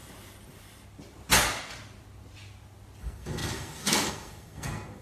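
Door and metal baking tray of a stainless-steel bakery proofing cabinet as the tray is loaded in: one sharp bang about one and a half seconds in, then a few softer knocks and clunks.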